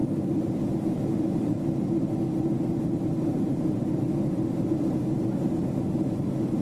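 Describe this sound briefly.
Steady engine and airflow noise inside the cabin of a Boeing 767 jetliner climbing out after takeoff, heard from a window seat. It is an even, constant drone, heaviest in the low-middle range, with no changes.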